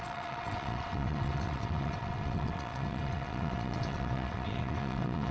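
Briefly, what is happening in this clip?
LAV-25 armoured vehicles' diesel engines idling, a low running rumble under a steady high whine, with wind buffeting the microphone.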